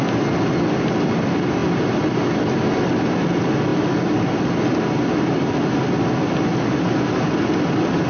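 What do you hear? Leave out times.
Boeing 747-400's GE turbofan engines heard from inside the cabin, spooling up for takeoff.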